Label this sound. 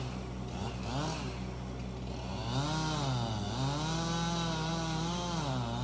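chainsaw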